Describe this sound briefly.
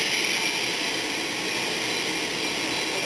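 Large industrial woodworking machine running with a steady mechanical noise, its beam travelling over the wooden boards on the table.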